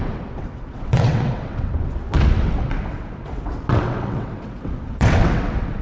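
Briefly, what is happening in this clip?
Futnet ball struck by the players' feet and head and bouncing on a wooden sports-hall floor during a long rally.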